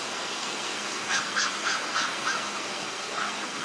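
A bird calling: a quick run of five short, clipped calls about a second in, then softer calls near the end, over a faint steady hiss of woodland air.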